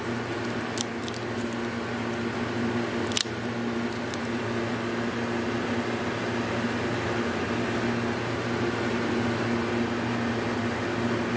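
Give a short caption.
A steady mechanical hum.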